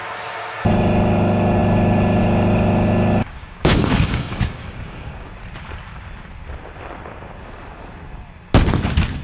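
Two blasts from M109 Paladin self-propelled howitzers firing, about five seconds apart, each followed by a rolling echo. Before them a loud steady engine-like drone cuts off abruptly.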